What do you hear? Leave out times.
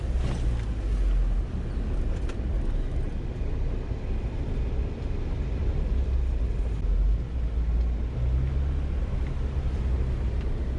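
Off-road 4x4's engine heard from inside the cabin, a steady low rumble that revs up and down as it drives a muddy track, with a few sharp knocks along the way.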